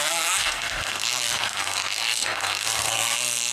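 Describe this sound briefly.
27cc two-stroke gas engine of a large-scale FG RC truck revving up and down again and again under throttle, a high buzzing whine.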